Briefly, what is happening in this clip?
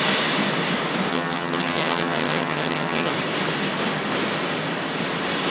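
Steady hiss and rumble of a steam locomotive letting off steam under a station roof.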